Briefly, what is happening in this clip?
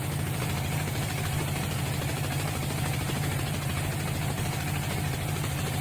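Band sawmill running steadily, its blade cutting lengthwise through a crooked teak log with a steady droning hum.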